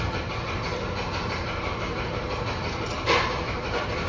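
Steady background hiss with a low hum, and a short rasp about three seconds in as athletic tape is pulled off the roll during ankle taping.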